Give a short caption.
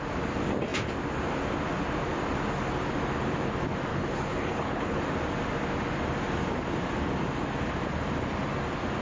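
Steady heavy machinery din from a self-unloading freighter while its conveyor boom swings: a dense rumble over a low hum.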